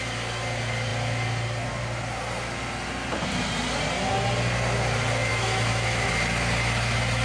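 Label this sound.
excavator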